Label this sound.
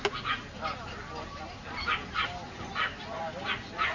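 dog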